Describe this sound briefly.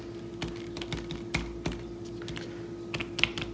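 Cotton swabs dabbing paint onto paper laid on a wooden table: irregular soft taps.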